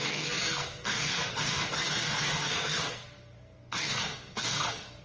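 Electric mini food processor pulsed in a series of short bursts, its motor whirring and blade chopping olives, with a brief pause in the middle.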